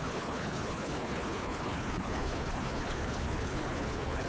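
Steady rush of a shallow, rocky stream flowing, with a few faint small splashes as a hand moves in the water.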